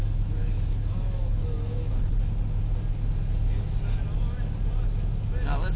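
Steady low rumble of a car's cabin at speed: engine and tyres on wet pavement.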